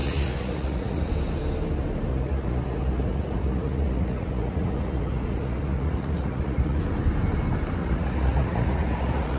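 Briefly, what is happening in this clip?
Street traffic ambience: a steady rumble of cars idling and passing on a busy city road.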